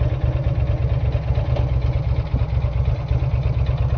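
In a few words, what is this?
motorcycle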